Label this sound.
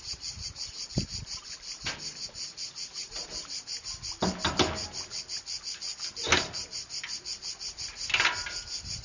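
cicada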